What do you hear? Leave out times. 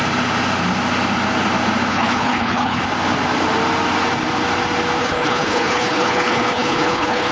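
JNR Class C57 steam locomotive No. 180 moving slowly and drawing up, with a steady hiss of steam and machinery noise.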